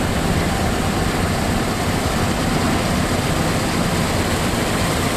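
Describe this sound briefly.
John Deere S780 combine running steadily: a constant diesel engine drone with steady machinery hum and a high hiss, no revving or change in load.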